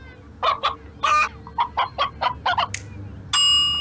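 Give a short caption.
Hen clucking in many short, irregular calls.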